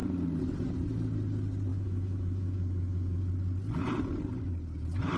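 Bugatti Chiron Super Sport's quad-turbo 8.0-litre W16 engine running loud under way, with a steady deep note. The pitch sweeps up briefly twice near the end.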